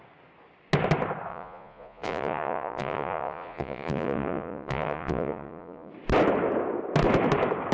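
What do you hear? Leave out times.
Firecrackers exploding.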